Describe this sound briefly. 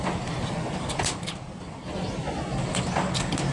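Eating sounds: scattered clicks and smacks as a person chews fried milkfish and rice and picks at it by hand from a plate.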